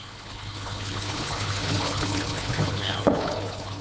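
A thin stream of water trickling into the hydraulic bench's measuring tank at a low, laminar-range flow rate, growing louder over the first second or two, over the steady low hum of the bench's pump.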